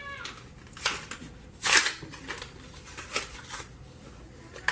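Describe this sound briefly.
A fidget spinner's plastic blister pack and cardboard backing being torn and pried open: scattered crinkles and sharp crackles.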